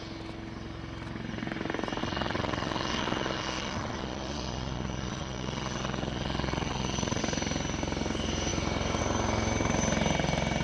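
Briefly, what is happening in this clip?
HAL Dhruv twin-turboshaft army helicopter flying past.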